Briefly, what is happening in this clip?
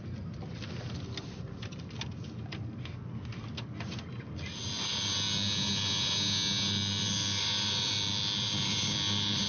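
Small clicks and scrapes of steel rigging-wire strands being unlaid by hand.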